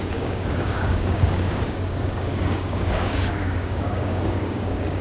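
Steady hiss with a low hum underneath.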